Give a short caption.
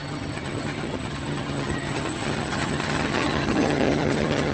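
Windsurf board planing fast through choppy water.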